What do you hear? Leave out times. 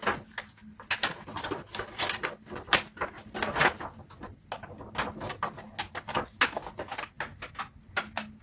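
Thin clear plastic sheet crackling and crinkling as it is handled and pressed onto the pins of a 3D-printed headband, with irregular small clicks throughout.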